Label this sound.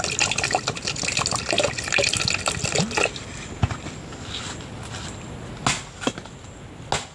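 pouring water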